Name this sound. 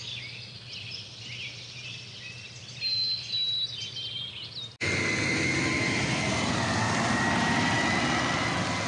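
engine noise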